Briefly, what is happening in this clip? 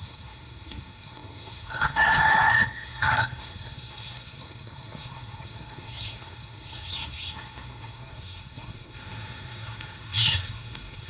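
Steady high insect chirring.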